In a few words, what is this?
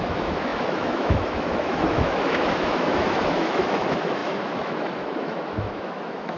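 rapids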